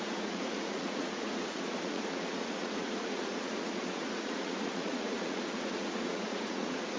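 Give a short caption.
Small river waterfalls cascading over rock ledges into pools: a steady, even rush of falling water with no deep rumble and no separate splashes.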